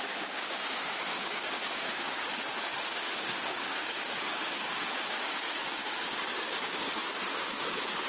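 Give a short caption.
Shallow river rushing over a stony riffle, a steady hiss of white water.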